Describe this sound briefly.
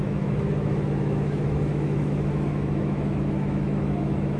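Engine of an amphibious tour vehicle idling, a steady low drone.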